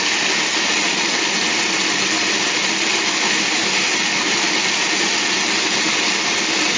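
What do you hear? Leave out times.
Countertop blender motor running steadily at high speed, its blades grinding dry roasted yellow split peas into a coarse flour, with the hiss of the dry pieces churning in the jar.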